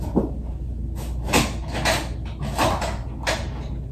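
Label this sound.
person handling objects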